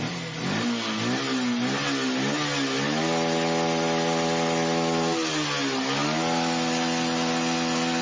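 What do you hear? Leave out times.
Yamaha Fazer motorcycle's single-cylinder engine being revved in neutral on a test run after a freshly fitted clutch and pressure plate. The revs rise and are held high several times, with quick blips in between.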